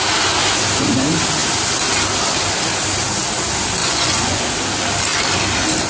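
Hot oil sizzling steadily in an iron kadai as drops of gram-flour batter fall through a large-holed perforated ladle and fry into boondi. The batter is fresh in very hot oil, with its water still cooking off. A few faint clicks sound through it.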